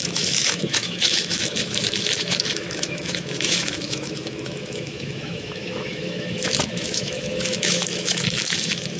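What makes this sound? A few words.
slime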